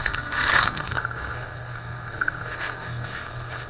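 A trading-card pack wrapper rustling and crinkling briefly as it is handled, a few short crackles within the first second. After that, only a faint steady low hum.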